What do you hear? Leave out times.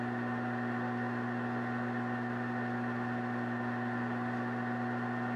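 Steady electrical hum with hiss, several fixed tones and no other activity.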